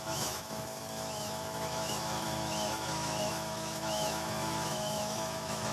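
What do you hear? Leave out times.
Mitsubishi backpack brush cutter's small two-stroke engine running steadily at cutting speed. Its nylon line head is whipping through grass.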